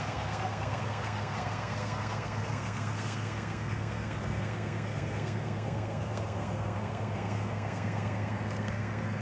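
An engine idling steadily, a constant low drone that does not change in pitch or level.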